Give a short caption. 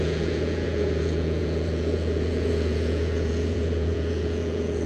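Engine running steadily at a low idle.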